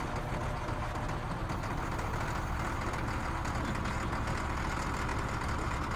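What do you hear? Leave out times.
Motor grader's diesel engine idling steadily.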